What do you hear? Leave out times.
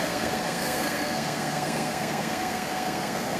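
Passenger train at a station.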